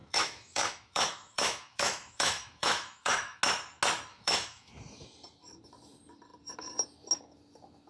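A hammer striking a piece of pipe set on the bearing race, driving a carrier bearing down onto a new drive shaft. Eleven sharp metallic blows come at about two and a half a second, each ringing briefly, then a pause and two lighter taps near the end.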